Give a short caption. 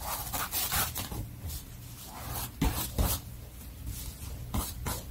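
Paintbrush bristles stroking paint onto thin cereal-box cardboard: a faint, rapid scratchy brushing that stops briefly a few times.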